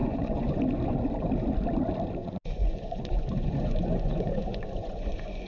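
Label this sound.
scuba bubbles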